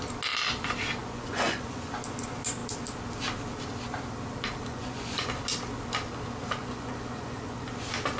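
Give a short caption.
Irregular light clicks, taps and clinks of small metal brackets and screws being handled and tightened by hand during furniture assembly.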